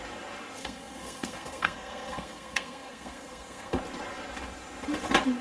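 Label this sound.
knock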